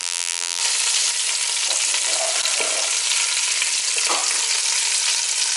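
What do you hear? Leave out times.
Chicken drumsticks sizzling in hot oil in a stainless steel pot, a loud, steady hiss. A wooden spatula stirs them, scraping against the pot a few times.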